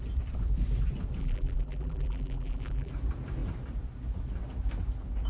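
Deep steady rumble with faint rattling: a house shaking in an earthquake.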